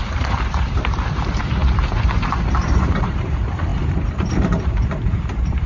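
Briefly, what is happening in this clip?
Vehicle driving along a dirt road, heard as a steady low rumble with wind buffeting the microphone and scattered small clicks and rattles.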